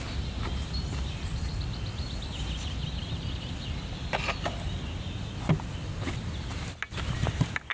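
Outdoor ambience: a steady low rumble with birds chirping, including a fast trill about two and a half seconds in. A few sharp clicks and knocks from handling gear, the loudest about five and a half seconds in.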